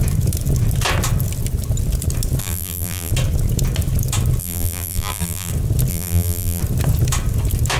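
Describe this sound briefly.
Wood fire burning: a steady low rumble of flame under irregular sharp crackles and pops from the logs, with a few louder pops scattered through.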